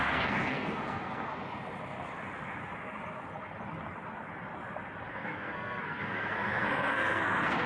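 Cars passing on a concrete highway: tyre and engine noise swells and fades as one car goes by at the start and another about three-quarters of the way through, with a steady traffic hiss between.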